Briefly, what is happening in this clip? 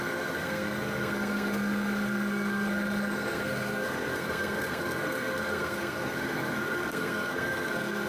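Steady machinery din of an HDPE pipe production line and its coiler.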